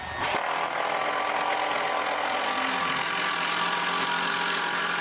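Cordless impact driver hammering a 3-inch wood screw through a 2x6 pine board into a butt joint. It runs steadily for several seconds and stops suddenly as the screw seats.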